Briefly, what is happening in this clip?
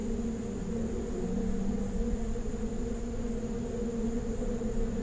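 Steady insect buzzing: a low drone with a thin high whine above it that holds without a break.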